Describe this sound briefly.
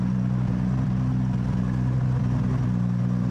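Classic Aston Martin DB5's straight-six engine running at a low, steady idle as the car creeps along at walking pace.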